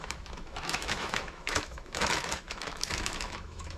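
Plastic bag of shredded cheddar crinkling and rustling in quick, irregular clicks as it is shaken out over a bowl, busiest about two seconds in.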